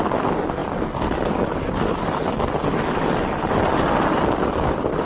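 Fat-tyre mountain bike rolling along a snowy trail: a steady rush of tyres on snow, with wind on the microphone.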